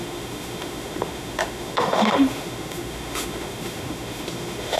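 A person biting and chewing a piece of cake with a crumbly topping, with a few short crunchy sounds about two seconds in and a brief rustling swell near the end.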